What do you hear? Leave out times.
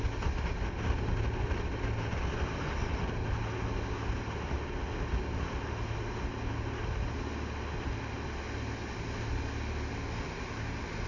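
Triple-diesel jet boat running under way: a steady, loud engine drone mixed with rushing water and wind noise.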